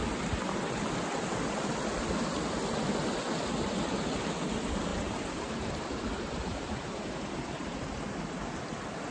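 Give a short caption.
Mountain river rushing steadily, a dense, even sound of running water.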